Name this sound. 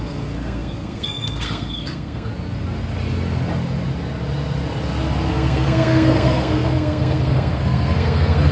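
road traffic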